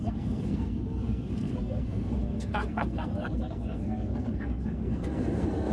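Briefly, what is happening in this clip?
Douglas DC-7's Wright R-3350 radial piston engines running at low power while taxiing, a steady low throb heard inside the cockpit.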